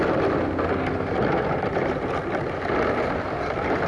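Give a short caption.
Thin bamboo strips rustling and clicking against each other as they are woven by hand into a basket.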